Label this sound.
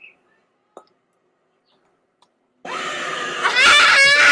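scream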